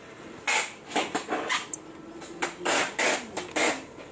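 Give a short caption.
Indistinct voices talking in the background in short bursts.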